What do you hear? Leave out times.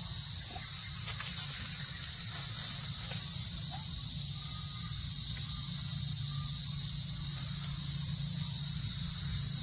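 Insect chorus droning loudly and steadily at a high pitch, with a weaker low hum beneath and no breaks.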